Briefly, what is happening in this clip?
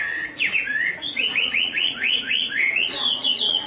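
Chinese hwamei singing: a fast, varied stream of high sweeping notes and short trills.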